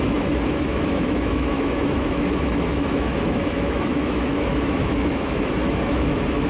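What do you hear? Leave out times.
Buenos Aires Subte Line E subway train running steadily, heard on board: an even rumble with a constant hum and a few faint clicks.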